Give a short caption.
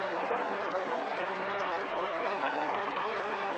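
Onboard sound of a Flyzone Switch RC plane in flight: a steady rush of wind over the airframe.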